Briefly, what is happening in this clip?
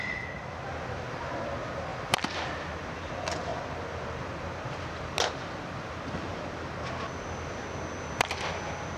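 Sharp single smacks of baseball practice over a steady background hum.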